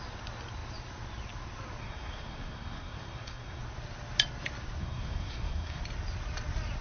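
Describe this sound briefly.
Metal spoon clinking against a ceramic soup bowl.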